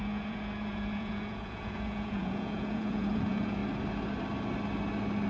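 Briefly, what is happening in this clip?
Flatbed tow truck running steadily.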